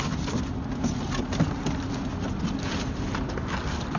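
Cardboard boxes being folded and flattened by hand, with irregular scraping and crackling of cardboard and crumpled paper packing, over a steady low engine rumble.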